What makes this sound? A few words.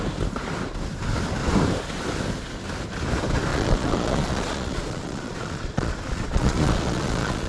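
skis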